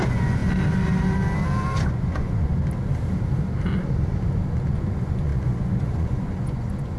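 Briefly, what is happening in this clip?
A car driving slowly, heard from inside the cabin as a steady low rumble of engine and tyres.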